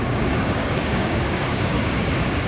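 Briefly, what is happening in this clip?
Ocean surf breaking and washing up the shore: a steady rush of noise.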